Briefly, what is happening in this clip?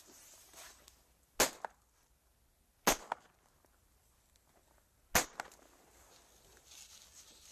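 Korsar-2 firecrackers exploding one after another.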